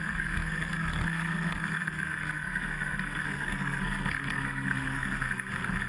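USAC midget race car engine running at racing speed, heard from a camera mounted on the car, its pitch staying nearly steady throughout.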